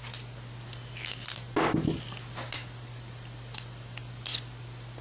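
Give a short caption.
Ruger Vaquero .357 single-action revolver being unloaded by hand: light metallic clicks as the cylinder is turned and the ejector rod pushed.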